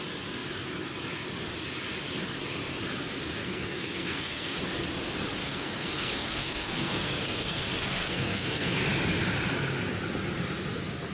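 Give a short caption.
Loud, steady hiss of steam blowing from a small Orenstein & Koppel steam tank locomotive's open cylinder drain cocks as it moves off.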